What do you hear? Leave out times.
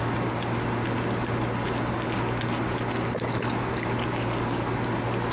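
Virginia opossum chewing food: scattered small clicks and smacks.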